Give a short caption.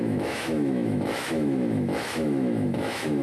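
Race-tuned Honda GTR150 single-cylinder motorcycle engine being revved on the stand.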